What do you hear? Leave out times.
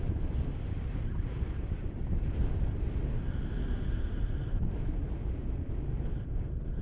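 Airflow from a paraglider in flight buffeting an action camera's microphone.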